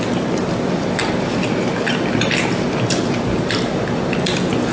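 A person chewing a mouthful of crispy deep-fried bone-in chicken wing close to the microphone, with scattered small crunches over a steady hiss.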